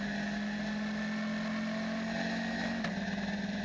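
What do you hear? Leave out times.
Ginetta G40 race car's four-cylinder engine heard from inside the cockpit, running hard near the top of the rev range. Its pitch holds mostly steady, with short drops at each gear change.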